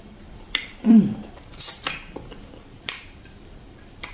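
Close-up eating sounds: sharp wet mouth clicks and smacks while chewing okra soup and meat by hand, spaced a second or so apart. About a second in comes a brief falling pitched sound, the loudest moment.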